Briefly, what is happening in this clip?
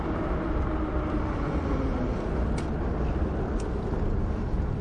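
Steady wind and road noise from riding a Lectric XP e-bike, with a faint whine that slowly shifts in pitch.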